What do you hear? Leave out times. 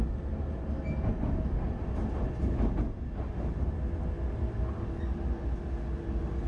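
Hayabusa shinkansen heard from inside the passenger cabin: a steady low running rumble, with a faint whine falling slowly in pitch as the train slows toward its station stop.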